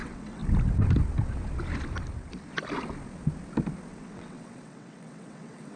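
Kayak being paddled: paddle strokes in the water with a low rumble about half a second in and a few sharp knocks between two and a half and three and a half seconds in, then quieter.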